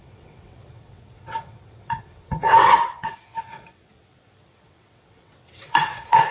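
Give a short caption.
Small metal pot clinking and ringing as it is tipped and knocked.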